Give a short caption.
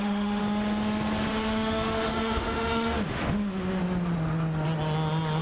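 Racing kart engine heard onboard at race speed.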